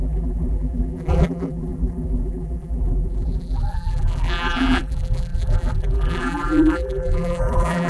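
Cattle mooing, several drawn-out calls in the second half, over a low steady rumble. A single sharp hit about a second in is the loudest sound.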